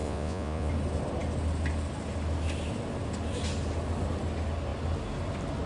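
Foothill Transit city bus running close by: a steady low rumble that eases off about four and a half seconds in.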